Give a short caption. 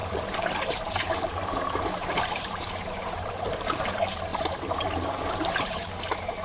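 Water trickling and lapping, with scattered small clicks and splashes over a steady low rumble and a faint high steady tone.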